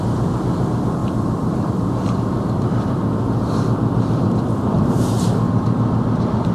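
Large car ferry's engines running: a steady low drone of several even tones, over a hiss of wind and water.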